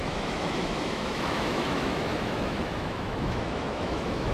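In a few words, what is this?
ocean waves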